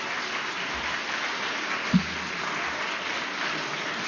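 Audience applauding in a hall, with a single low thump a little over two seconds in.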